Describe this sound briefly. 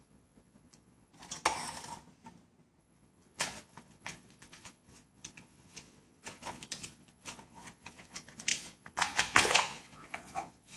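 Aluminium soda-can parts being pulled apart, handled and set down on a hard countertop: light clicking and clattering in short irregular spells with quiet gaps.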